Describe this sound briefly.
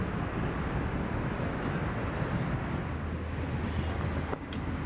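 Passenger train running past at close range, wheels rumbling steadily on the track.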